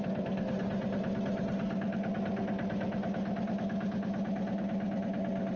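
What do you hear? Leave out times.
Baromix Commodore 4/3 cement mixer's small engine running steadily, driving the empty drum.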